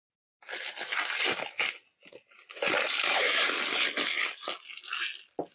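Clear plastic shrink-wrap being torn and peeled off a small cardboard card box, crackling loudly in two long stretches starting about half a second in, then a few shorter crackles as the film is scrunched up in the hand.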